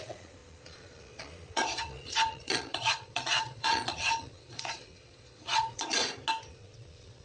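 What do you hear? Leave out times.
Spatula tapping and scraping against a nonstick kadai while stirring cumin seeds in a little oil.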